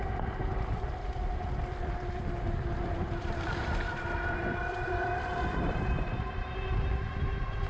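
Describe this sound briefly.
Engwe Engine Pro 2.0 e-bike at riding speed: its electric hub motor whines steadily over wind rush and rolling rumble on the microphone.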